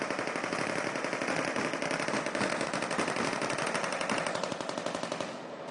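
Sustained automatic machine-gun fire, a fast even stream of shots echoing off the surrounding buildings, most likely blanks fired in a staged demonstration. It stops abruptly about five and a half seconds in, leaving a fading echo.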